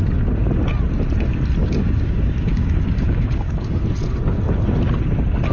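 Steady low rumble of wind buffeting the microphone on an open boat, with a few faint light clicks scattered through it.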